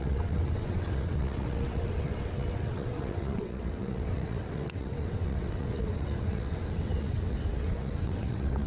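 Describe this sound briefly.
Steady low outdoor background rumble.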